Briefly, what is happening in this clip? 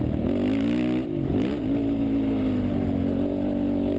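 Sport quad engines running close to the microphone.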